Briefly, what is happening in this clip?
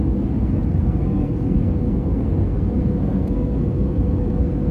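Steady roar of a jet airliner's engines and rushing air heard inside the passenger cabin during the descent to land, with a faint steady tone in it.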